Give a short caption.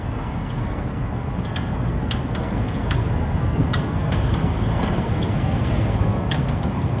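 A road vehicle passing.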